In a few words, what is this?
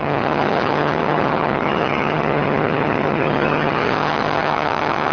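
ocean surf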